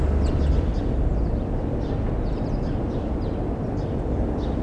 Berlin: Vermessungspunkt Friedel- / Pflügerstraße - Klangvermessung Kreuzkölln ::: 03.02.2012 ::: 10:50
Berlin, Germany, 3 February, 10:50